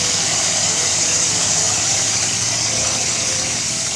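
G scale garden train running along outdoor track, a steady hum under a hiss that fades slightly as the train moves off.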